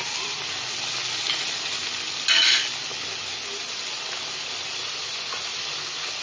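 Watery ground-mustard paste sizzling and bubbling in hot oil in a metal kadhai, a steady hiss. About two and a half seconds in comes a short, louder clatter of the metal spatula against the pan.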